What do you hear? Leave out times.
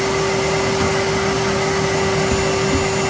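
Electric sander running steadily with a constant motor hum, sanding down dried plaster patches around recessed ceiling-light holes.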